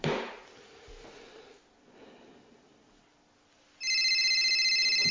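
A mobile phone set down on a wooden desk with a few sharp knocks, then, about four seconds in, a phone starts ringing with a steady, high, fast-trilling ring.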